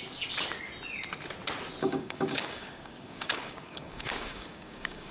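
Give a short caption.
Victorinox Huntsman pocket knife whittling a wooden knife blank, thinning the blade.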